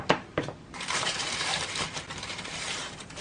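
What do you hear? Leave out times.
A few light clicks as a small plastic cosmetic tube is set down on a table.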